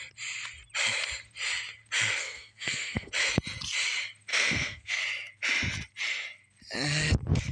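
A person breathing hard after running, gasping in and out about twice a second.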